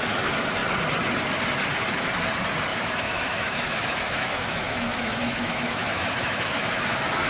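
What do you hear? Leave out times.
A corded handheld stick vacuum cleaner switches on and runs with a steady rushing noise.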